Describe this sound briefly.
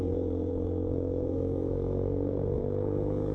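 KTM Duke motorcycle engine running loud through an exhaust with the baffle removed.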